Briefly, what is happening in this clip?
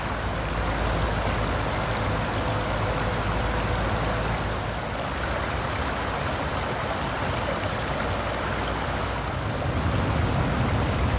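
Shallow creek running over stones and gravel, a steady rushing water sound.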